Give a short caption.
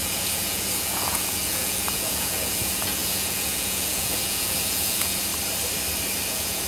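Steam tank locomotive (GNR N2 0-6-2T No. 1744) standing with steam hissing steadily, with a few light clanks.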